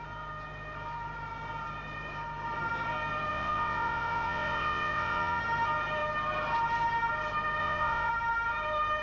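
Two-tone police siren wailing steadily, switching back and forth between a high and a low note about once a second. It grows louder about two and a half seconds in.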